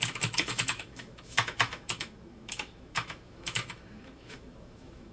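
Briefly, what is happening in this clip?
Typing on a computer keyboard.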